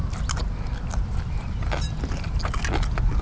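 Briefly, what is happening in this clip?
Irregular light clicks and taps of spoons against plates and bowls during a meal, with some chewing, over a steady low rumble.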